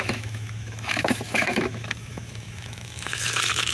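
Thin clear plastic jar crinkling and scraping on gravel as it is handled and laid down on the road, in three short crackly clusters.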